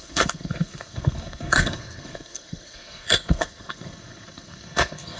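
A handful of sharp knocks or impacts at uneven intervals, the loudest about one and a half seconds in, over a faint low rumble.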